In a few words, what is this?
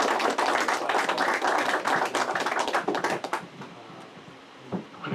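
applause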